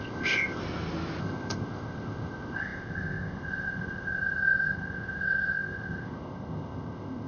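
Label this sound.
whistling tone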